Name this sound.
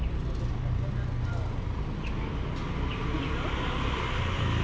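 street ambience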